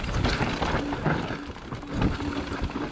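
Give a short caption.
Electric mountain bike riding fast downhill over a rough forest trail: tyres rolling on dirt and loose stones, with a constant rattle and frequent knocks from the bike over bumps.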